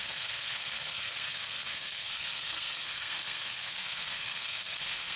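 Pork rib pieces sizzling steadily as they sear in hot lard in a cast-iron pot, browning on their second side.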